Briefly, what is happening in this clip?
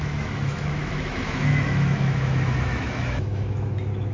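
A steady motor hum under a hissing noise.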